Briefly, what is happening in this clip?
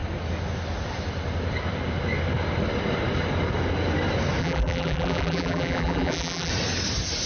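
NJ Transit diesel-hauled commuter trains passing close by a platform: coaches rolling on steel rails with a loud, steady rumble and brief high wheel squeals. A GP40PH-2 diesel locomotive's engine drones low under it as the locomotive approaches on the next track.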